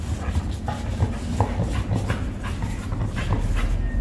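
A dog pulling on a fabric bite tug held by a person, making low sounds as it tugs, with scattered short scuffs and clicks.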